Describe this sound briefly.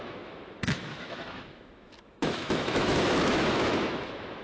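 Aerial fireworks of a large display bursting in steady succession.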